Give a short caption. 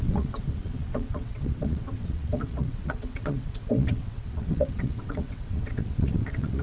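Small waves lapping and slapping irregularly against the side of an aluminium boat, over a steady low rumble.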